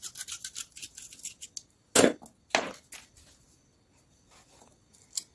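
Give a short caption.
Bursts of fine, rapid metallic scraping and a scatter of sharp clicks and taps as a small toothed cutting disc is handled and fitted onto its mandrel by hand.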